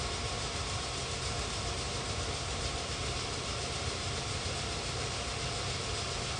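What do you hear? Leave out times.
JNR Class EF58 electric locomotive standing still, humming steadily with a low rumble and two steady tones from its onboard equipment.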